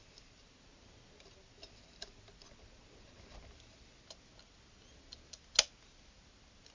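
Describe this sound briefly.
Small clicks and taps from handling a Lomography LC-A+ camera as its front cover plate is pressed back onto the body.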